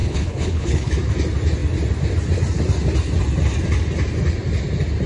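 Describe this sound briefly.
Train cars rolling past on the rails: a loud, steady low rumble with dense wheel clicks throughout.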